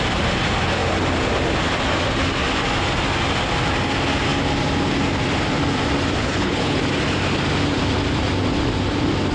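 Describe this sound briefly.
Motorboat running steadily at speed, its engine drone mixed with water rushing past the hull and wind buffeting the microphone.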